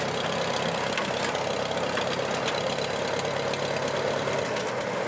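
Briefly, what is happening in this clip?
Farmall tractor engine running steadily.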